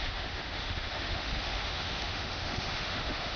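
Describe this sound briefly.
Wind buffeting the microphone over the steady wash of small waves breaking on a sandy beach.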